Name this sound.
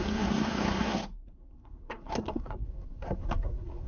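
cordless drill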